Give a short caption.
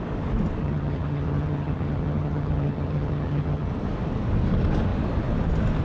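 Steady low rumble of wind on the microphone and road noise while riding a bicycle through city traffic, with a few louder bumps.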